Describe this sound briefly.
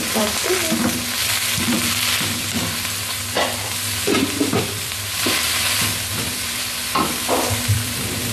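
Bean sprouts stir-frying in a pan: a continuous sizzle, broken by frequent scrapes and knocks of a spatula against the pan.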